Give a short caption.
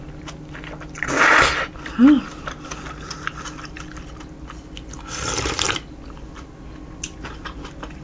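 Close-miked eating: chewing and crunching of fried pork cutlet and rice.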